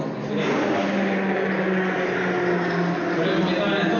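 Racing car engine noise from the circuit, a loud steady drone holding one pitch for about three seconds.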